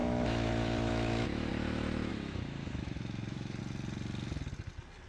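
Small engine of a motorized bicycle running at a steady speed, then slowing about one and a half seconds in and dropping to a low, uneven idle with separate firing pulses, before shutting off near the end.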